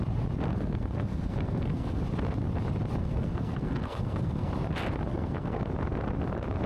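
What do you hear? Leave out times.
Wind rushing over the microphone over the steady rumble of a moving passenger train.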